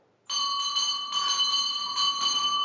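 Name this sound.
bell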